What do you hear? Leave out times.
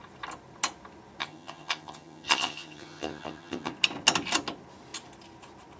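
Irregular small metallic clicks and taps of an LED light's mounting bolt and bracket being worked by hand against a steel bumper bracket, fitting the nut to the slot.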